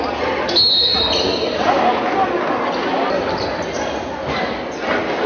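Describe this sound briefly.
Crowd and players' voices in a reverberant gym during a basketball game, with a basketball bouncing on the hardwood floor.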